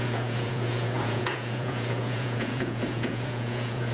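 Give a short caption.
Coffee roaster running with a batch of beans inside: a loud, steady machine hum from its motor and fan.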